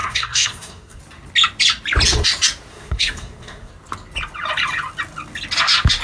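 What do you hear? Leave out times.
A small flock of budgerigars chattering and squawking in short bursts of calls with pauses between. A few louder flutters of wings sound close by.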